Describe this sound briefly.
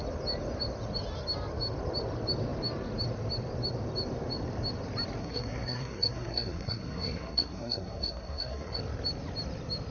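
Airbus A320-214's CFM56-5B jet engines at takeoff thrust, a steady low rumble as the airliner climbs away.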